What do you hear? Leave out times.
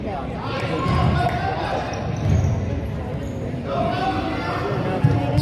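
A basketball being dribbled on a hardwood gym floor, repeated bounces through most of the stretch, with sneakers squeaking as players run and voices calling from the court and sidelines, all echoing in the gym.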